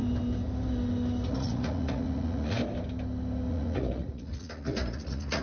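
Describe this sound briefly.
Tow truck's engine running steadily.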